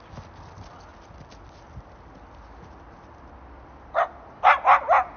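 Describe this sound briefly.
Dogs barking: a quiet stretch.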